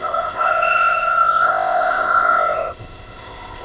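A rooster crowing once, one call of about two and a half seconds that steps in pitch partway through.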